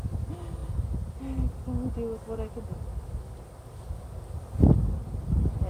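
Wind rumbling on the microphone, with a few short, faint pitched sounds in the first half and a thump about five seconds in.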